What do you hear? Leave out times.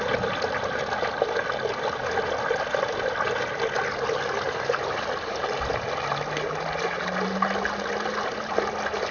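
Steady trickling, running water.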